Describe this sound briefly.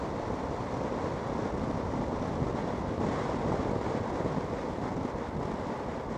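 Steady wind rush on the microphone of a moving motorcycle, with the bike's engine and road noise underneath.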